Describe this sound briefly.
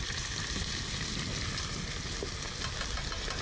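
Battered fish slices frying in hot oil in a pan, a steady sizzle and crackle over a low rumble.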